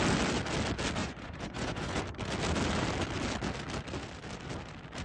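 Gale-force wind buffeting the microphone in heavy gusts, a dense rushing noise that eases near the end.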